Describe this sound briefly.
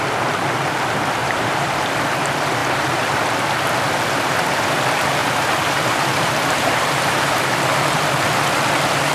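Shallow, rocky trout stream rippling over a stony bed.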